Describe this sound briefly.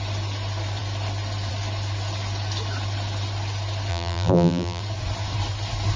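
Chilli chicken and paneer sizzling gently in two woks over a low steady hum.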